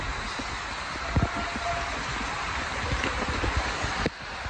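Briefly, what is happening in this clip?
Inflatable raft riding down an enclosed water slide tube: rushing water and rumbling, with repeated low thumps as the raft bumps along the tube walls.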